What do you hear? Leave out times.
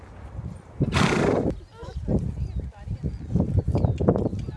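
Horses walking on arena dirt.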